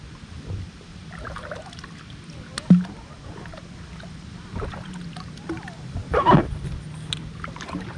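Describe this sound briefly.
Paddle strokes splashing in the water beside an inflatable boat, an aluminium paddle dipping and pulling.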